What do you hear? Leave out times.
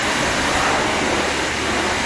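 High-pressure car-wash spray wand blasting water onto a car's bodywork: a steady, loud hiss.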